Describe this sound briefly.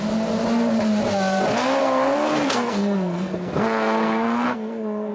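Fiat 131 Abarth rally car's four-cylinder engine revving hard as it drives past. The pitch climbs and drops repeatedly with gear changes and lifts, with some tyre squeal.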